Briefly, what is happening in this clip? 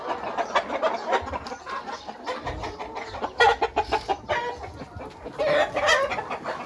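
A shed full of three-month-old Sonali crossbred chickens clucking and calling over one another.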